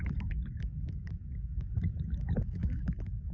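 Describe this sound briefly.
Flowing stream water heard through a submerged phone microphone: a steady muffled low rumble with many small scattered clicks.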